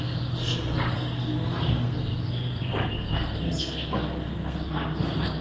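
Parakeets feeding from a bowl of bread: a few faint, short chirps and scattered soft taps over a steady low hum.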